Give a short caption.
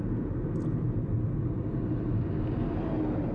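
Steady road and engine noise inside a moving car's cabin at highway speed.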